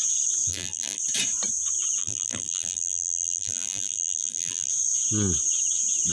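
Dense night chorus of forest insects, a loud continuous high ringing with a faster pulsing trill beneath it. Three sharp clicks come about a half to one seconds in.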